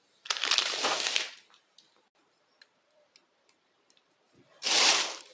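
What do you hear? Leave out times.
Clear plastic bags crinkling as they are picked up and handled, in three bursts.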